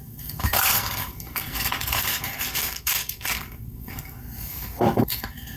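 Small plastic model-kit parts clicking and rattling against each other and a clear dish as they are sorted through by hand, with a louder knock about four and a half seconds in.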